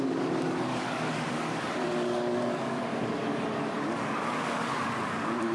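City road traffic: vehicle engines run with a steady drone that fades and returns over a constant noise of passing cars, with one engine note rising briefly about four and a half seconds in.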